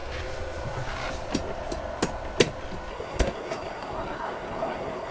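A few sharp, light clicks, about five spread over two seconds, over a faint steady hum.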